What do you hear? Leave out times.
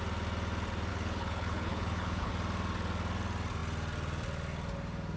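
Troy-Bilt Bronco riding tractor's small engine running steadily on old gasoline, back in running order after repair.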